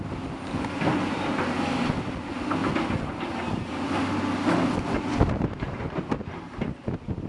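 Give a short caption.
Volvo crawler excavator's diesel engine running steadily as it works its bucket through loose muck, under gusty wind crackling on the microphone.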